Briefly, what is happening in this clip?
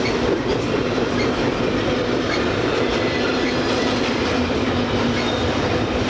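A GE ES44AC-H diesel locomotive's V12 engine running as it passes.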